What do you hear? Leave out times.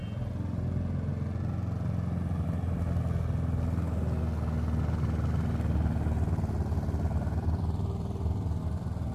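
Gas-powered walk-behind push lawn mower running steadily while cutting grass, its single-cylinder engine giving an even low drone.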